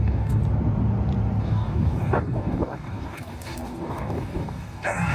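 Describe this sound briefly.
Nissan 350Z's 3.5-litre V6 idling steadily, heard close up.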